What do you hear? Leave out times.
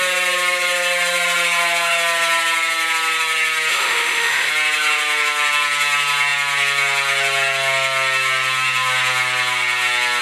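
Mavic Instant Drive 360 freehub, a 40-tooth ratchet drive, on a carbon rear wheel spinning on a stand.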